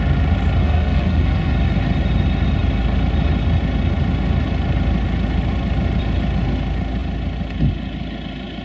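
Diesel locomotive engine running steadily at low revs. A short thump comes about seven and a half seconds in, and after it the sound drops and is quieter.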